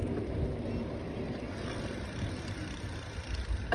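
Steady low rumble of wind on the microphone and tyre noise from a bicycle rolling along asphalt, with a short click near the end.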